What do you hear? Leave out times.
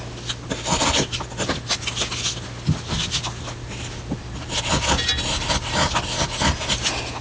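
A carving knife cutting and shaving a small wooden lure blank: the blade scrapes and clicks through the wood in quick irregular strokes that come in bursts with short pauses.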